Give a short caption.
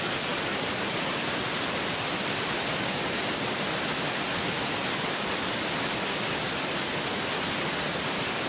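A cascading waterfall in heavy flow, water pouring over the rock face and crashing into the pool below in a loud, steady rush.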